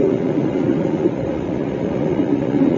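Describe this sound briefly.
Passenger train coaches rolling past close by, a steady loud rumble of wheels on the rails.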